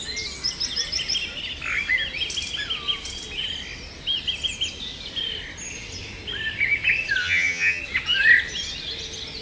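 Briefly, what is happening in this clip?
Several birds singing at once: a dense, continuous mix of chirps, trills and quick falling phrases.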